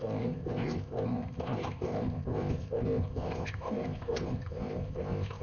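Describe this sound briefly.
1992 Brastemp Baby Mondial 4 kg top-loading washing machine agitating its load in the first-rinse water.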